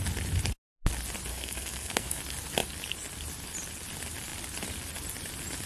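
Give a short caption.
Steady rain: an even hiss of falling drops with scattered small ticks.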